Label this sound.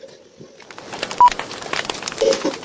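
pencil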